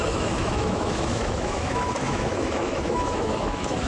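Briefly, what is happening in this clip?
Snow rushing off a pickup truck's plow blade as it pushes through fresh snow: a steady, even whooshing.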